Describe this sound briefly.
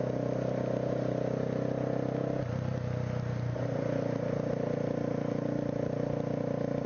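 Motorcycle engine running steadily while riding through traffic, its note changing with throttle a few times.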